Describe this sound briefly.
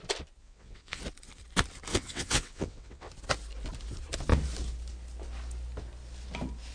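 A cardboard box being opened and unpacked by hand: cardboard flaps rustling and knocking, and plastic wrapping crinkling as a part is lifted out, in a string of short irregular rustles and clicks.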